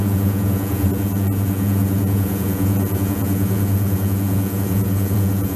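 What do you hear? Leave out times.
Ultrasonic cleaning tank running with water flowing in from a pipe: a steady hiss with several held tones.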